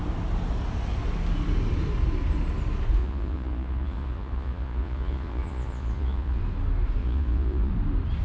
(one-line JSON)
{"title": "Frillendorf, Essen, Deutschland - essen, am schacht hubert, traffic drillground", "date": "2014-04-18 12:30:00", "description": "An einem Verkehrsübungsplatz. Die Klänge von startenden Fahrzeugen, das Öffnen und Schliessen von Türen, Vorbeifahrt langsamer PKW's an einem windigen, milden Frühjahrstag.\nProjekt - Stadtklang//: Hörorte - topographic field recordings and social ambiences", "latitude": "51.46", "longitude": "7.05", "altitude": "101", "timezone": "Europe/Berlin"}